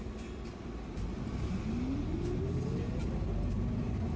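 A city bus's engine and drivetrain heard from inside the cabin as the bus accelerates: a low rumble that grows louder from about a second in, with a whine rising steadily in pitch.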